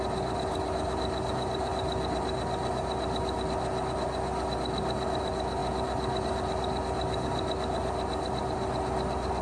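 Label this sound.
milling machine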